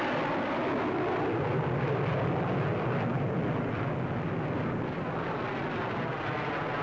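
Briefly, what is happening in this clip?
Avro 698 delta-wing bomber prototype with four Rolls-Royce Avon jet engines flying past, a steady loud jet noise.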